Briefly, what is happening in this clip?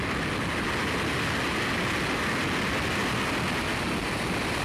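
Loud, steady rush of freefall wind buffeting the camera's microphone as the skydivers fall after leaving the aircraft.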